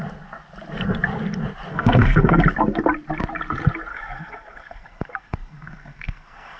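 Muffled underwater water gurgling and bubbling, with scattered small clicks throughout; the gurgling is loudest for about a second, roughly two seconds in.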